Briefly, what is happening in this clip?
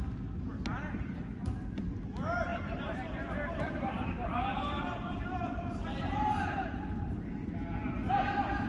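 Players shouting and calling to each other across an indoor turf soccer field, echoing in the hall, over a steady low background rumble. Now and then a sharp thud of the ball being kicked.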